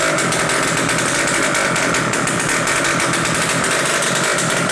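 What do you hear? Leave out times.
Custom 300 cc two-cylinder Yamaha RX King two-stroke engine, built on RX King crankcases with Kawasaki Ninja cylinder blocks and heads, running loud and steady, heard close up.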